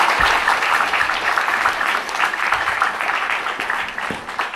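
Audience applauding, a dense patter of many hands clapping that slowly thins and fades toward the end.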